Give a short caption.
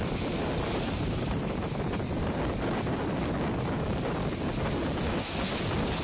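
Sea waves breaking and washing through shallow surf, with heavy wind buffeting the microphone.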